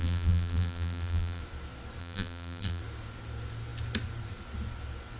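A handful of isolated, sharp clicks at a computer, spaced a second or so apart, over a low steady hum.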